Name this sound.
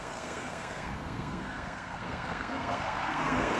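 vehicle engine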